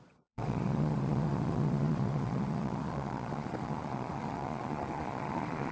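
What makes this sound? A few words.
engine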